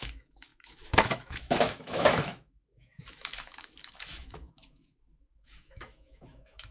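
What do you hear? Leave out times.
Panini basketball card boxes and foil packs being torn open by hand: repeated bursts of tearing and crinkling.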